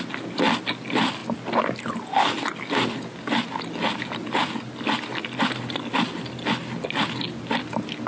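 Close-miked wet chewing and mouth clicks of someone eating cherry tomatoes, lips closed, about three or four clicks a second.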